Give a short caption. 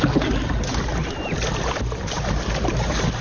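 Sprint kayak being paddled steadily. The paddle blades splash in and out of the water at each stroke over the rush of water along the hull, with wind buffeting the microphone.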